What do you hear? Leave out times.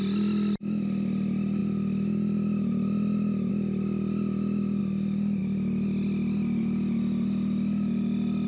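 Yamaha XSR900's 890 cc inline-three engine running steadily at idle through a Kelpi Custom Moto shorty aftermarket exhaust, loud.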